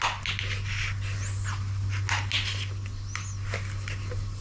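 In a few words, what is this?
knife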